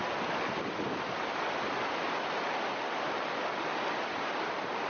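Shallow river water rushing and splashing over a rocky riffle: a loud, steady whitewater rush.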